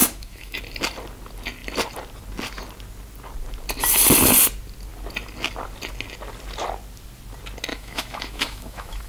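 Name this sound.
eating noodles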